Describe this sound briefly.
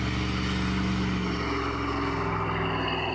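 A Chevy 454 SS pickup's 454 cubic-inch big-block V8 revving hard during a burnout, with the rear tyres spinning and squealing on the pavement.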